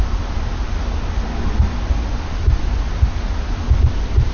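Irregular low thumps over a low rumble: handling noise from a hand-held camera's microphone.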